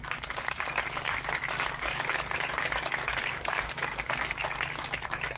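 Crowd applauding, with dense clapping that starts at once and thins out near the end.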